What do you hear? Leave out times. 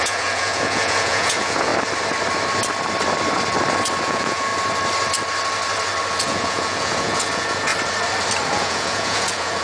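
Diesel locomotive engine running steadily at low revs, with a constant whine over its drone, as the locomotive shunts slowly up to a passenger coach.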